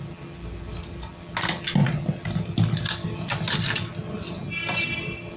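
A plastic bottle with chopped garlic in it being handled and set on a stone countertop: a quick run of light clicks and taps, with two louder knocks about one and a half and two and a half seconds in.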